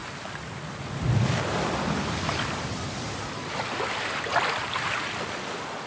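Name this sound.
ocean waves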